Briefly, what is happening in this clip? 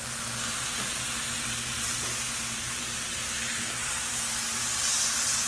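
Boneless beef roast sizzling as it sears on a hot flat-top griddle.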